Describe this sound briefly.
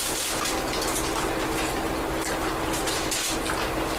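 Eating sounds at close range: mouths chewing and smacking and hands picking food off a foil-covered spread, in a handful of short sharp bursts over a faint steady hum.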